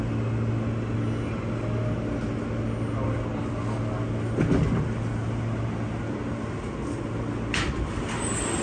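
Interior of an Alstom R160A New York City subway car standing still: a steady hum from the car's onboard equipment, with a low bump about halfway through and a sharp click near the end.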